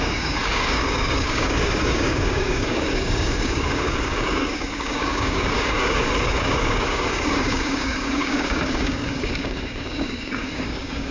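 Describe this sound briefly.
Mountain bike riding downhill on a dirt trail: steady wind rush over the camera microphone and tyre rumble, with a few knocks from the bike over bumps.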